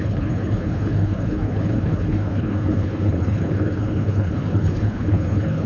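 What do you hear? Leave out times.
Steady low mechanical hum made of a few constant tones, with a handful of faint short clicks.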